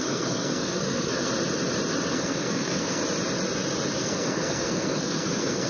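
Hot air balloon's propane burner firing in one long blast: a loud, steady roar.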